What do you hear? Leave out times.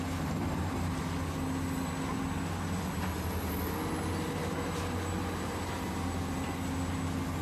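Heavy diesel excavator engine running steadily under working load.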